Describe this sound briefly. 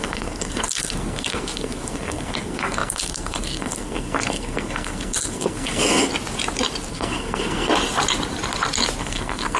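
Close-miked eating sounds: soft chewing and wet mouth clicks from a mouthful of soft, dressed holiday salad such as herring under a fur coat, in a steady patter of short snaps.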